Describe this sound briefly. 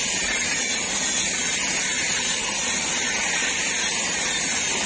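Rajdhani Express LHB passenger coaches rushing past at about 130 km/h.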